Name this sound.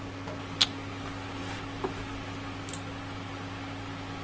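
handling noise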